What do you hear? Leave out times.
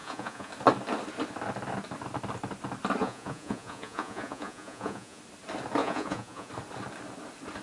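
Packing tape on a cardboard box being slit with a folding knife and peeled off, the cardboard scraping and rustling in irregular scratches and small clicks as the flaps are pulled open.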